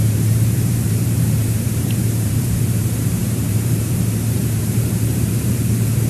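Steady wind noise on an outdoor cliff-top wildlife-cam microphone: an even hiss over a constant low hum. A faint tick comes about one and a half seconds in.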